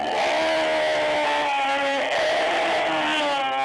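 A man's loud scream: one long yell held on a steady pitch that starts abruptly and lasts about four seconds.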